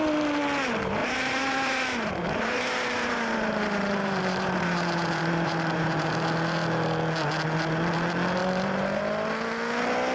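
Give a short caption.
Yamaha YZF-R1 inline-four engine running on track, heard from on the bike: revs rise and fall through the corners, with a few brief sharp dips in pitch.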